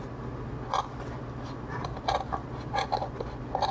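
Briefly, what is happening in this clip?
Small blade cutting and scraping into the EPP foam wall of a flying wing's equipment bay: a run of short, irregular scratchy strokes, with two sharper clicks.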